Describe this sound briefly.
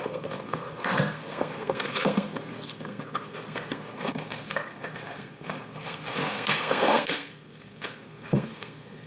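Unboxing by hand: cardboard flaps and bubble wrap rustling and crinkling, with knocks and light clinks as wrapped glass jars shift in the box.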